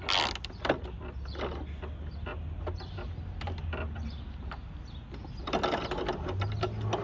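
Small clicks and scrapes as a 14 mm screw is threaded by hand into a Honda HRX mower's wheel hub. About five and a half seconds in, the wheel is spun and clicks rapidly and evenly as it turns.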